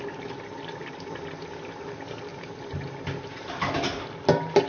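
Wet masala simmering in an aluminium pot with a steady bubbling hiss. About four seconds in, a steel spoon knocks against the pot several times as raw chicken is turned into the masala.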